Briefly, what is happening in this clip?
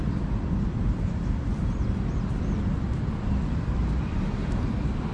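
Steady roadside traffic rumble.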